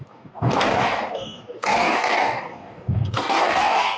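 Squash rally: three loud hits, about 1.2 to 1.5 seconds apart, as the ball is struck by rackets and hits the court walls, each ringing on briefly in the enclosed court.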